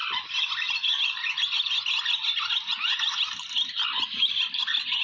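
A large flock of swallows twittering: many overlapping high chirps and quick rising and falling calls in a dense, continuous chorus.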